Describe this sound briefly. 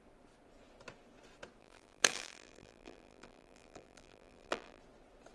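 Plastic bottom cover of an Acer Aspire 3 laptop being pressed back onto the chassis, its clips snapping into place in a series of sharp, unevenly spaced clicks.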